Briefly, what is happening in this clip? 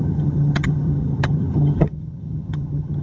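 Car driving along a street, heard from inside the cabin: a steady low rumble of engine and road noise that starts abruptly a moment in, with a few sharp knocks.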